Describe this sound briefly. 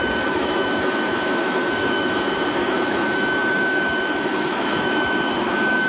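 Ryobi RBV3000CESV corded electric leaf blower-vacuum running in blower mode: a steady high motor whine over the rush of air.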